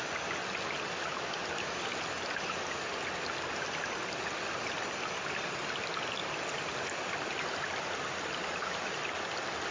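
Steady running water, trickling without a break, with a few faint small ticks.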